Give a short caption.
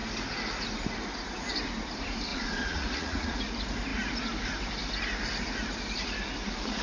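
A flock of gulls calling in the distance: many short calls overlapping, over a steady low background noise.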